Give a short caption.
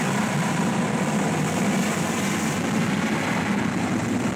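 Boeing 737-800's CFM56-7B turbofan engines running on the runway.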